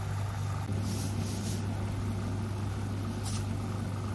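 A steady low hum, with a few brief hissing sizzles from chicken cooking in its own juices in a pan on the stove.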